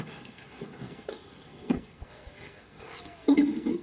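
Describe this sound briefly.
Scattered clicks and knocks of hand food preparation: a knife cutting apples and pieces dropped into a plastic bowl.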